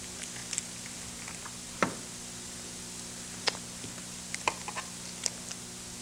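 A few faint, sharp clicks and taps from a metal dissecting probe handling the specimen, over a steady low hum.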